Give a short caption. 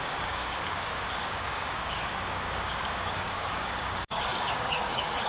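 Outdoor ambience from a trail camera's microphone.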